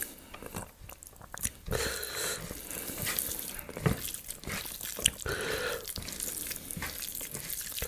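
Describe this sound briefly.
Close-miked eating: a person chewing and biting food.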